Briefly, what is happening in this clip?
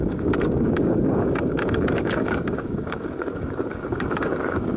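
Mountain bike descending a rough dirt singletrack at speed: a constant rumble of tyres on the dirt mixed with wind on the microphone, and frequent sharp rattles and clicks from the bike over bumps.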